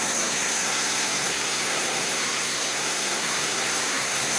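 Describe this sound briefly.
Handheld electric circular-blade cutter running and cutting along a wooden door-frame timber, cutting the rebate: a steady high whine over the noise of the blade in the wood.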